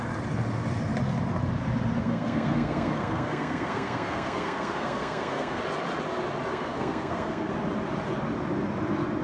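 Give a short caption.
A pack of late model stock cars racing at speed, their V8 engines running together in a loud, steady din. The pitch sweeps up and down over and over as the cars pass.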